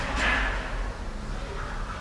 sometimes you can hear silence to ...
Maribor, Slovenia